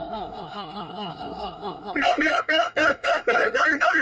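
A woman's high-pitched laughter: soft, stifled snickering at first, breaking into loud rhythmic laughing about halfway through.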